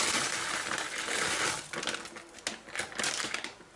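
Flaked almonds poured from a packet into a nonstick frying pan: a continuous light patter for about a second and a half, then crinkling of the packet and a few scattered clicks of flakes landing.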